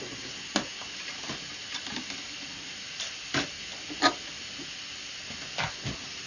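About ten light, irregular clicks and taps from hands handling PET filament in a small homemade filament welder, over a faint steady hiss.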